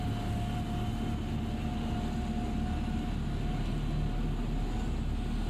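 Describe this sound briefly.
Snow blower on a John Deere wheel loader running steadily while blowing snow into a dump trailer: a deep, loud engine drone with a steady whine on top.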